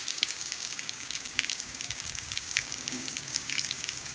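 Light rain falling steadily on a wet paved street, an even hiss with many close drops ticking sharply.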